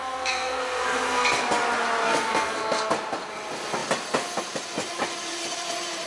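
Amtrak Pacific Surfliner passenger train pulling into the station behind an F59PHI diesel locomotive. The locomotive bell rings about once a second at the start and stops about a second in, while the engine note falls in pitch as it passes. Then the cars' wheels clack over the rail joints as they roll by.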